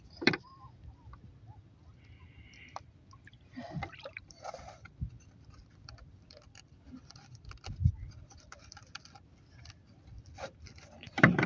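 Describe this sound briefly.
Scattered knocks, scrapes and rustles of hands working on the floor of a wooden boat.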